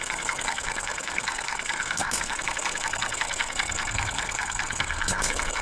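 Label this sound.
model engine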